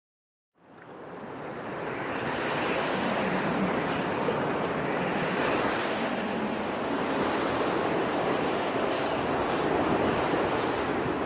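Steady rushing wind that fades in from silence about half a second in.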